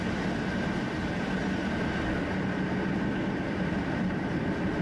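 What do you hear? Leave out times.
Steady road and tyre noise with a constant hum, heard from inside a car cruising on a highway.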